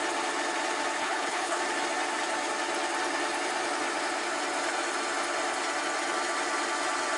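Small metalworking lathe running steadily, its motor and drive giving a constant mechanical hum and whine as it turns a slim rod between centres.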